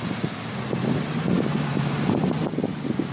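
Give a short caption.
Bugatti Veyron Vitesse's quad-turbocharged W16 engine idling steadily.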